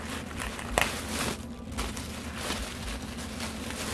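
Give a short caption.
Plastic packaging bags crinkling and rustling in irregular bursts as parts are handled in a cardboard box.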